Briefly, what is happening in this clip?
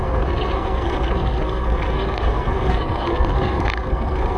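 Riding noise of a bicycle rolling along a paved trail: wind buffeting the camera's microphone over the rumble of the tyres, with frequent small clicks and rattles from bumps.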